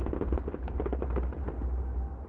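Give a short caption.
Fireworks display going off in dense volleys of rapid bangs and crackles that swell and ease in waves.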